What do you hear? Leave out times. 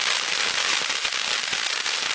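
Sunwing 'Classy' ground firework fountain in its crackling finale: a dense, continuous spray of hissing and crackling.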